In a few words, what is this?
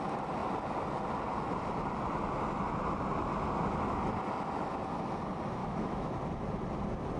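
car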